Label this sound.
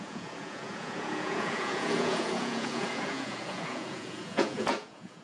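vehicle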